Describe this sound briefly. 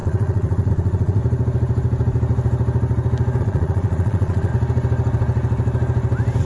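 Yamaha Grizzly 700 ATV's single-cylinder engine running steadily at idle, with a few light knocks and clanks.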